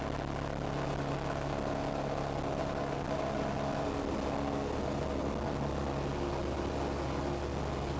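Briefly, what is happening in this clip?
Single-engine light airplane's piston engine and propeller heard from inside the cabin, running steadily.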